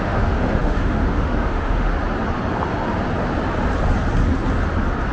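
Steady city street ambience of passing car traffic, a continuous low rumble with no single standout event.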